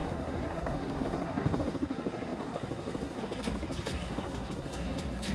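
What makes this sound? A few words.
helicopter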